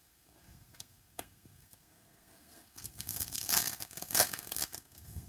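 A foil pack of 2017 Topps Stadium Club baseball cards is torn open, with the wrapper crinkling and crackling from about two and a half seconds in until near the end. A few light taps and rustles come first as the pack is picked up.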